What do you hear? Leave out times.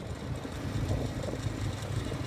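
Small youth ATV (quad) engine running steadily as the quad is ridden.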